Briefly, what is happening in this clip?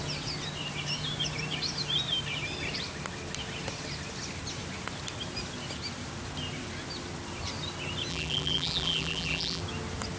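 Several songbirds calling and singing in short, scattered phrases over a steady low hum.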